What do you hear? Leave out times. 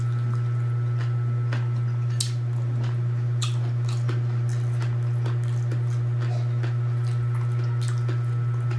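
A loud steady low hum, with faint wet clicks and smacks scattered over it from someone eating with their fingers and chewing.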